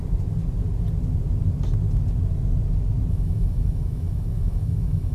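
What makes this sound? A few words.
car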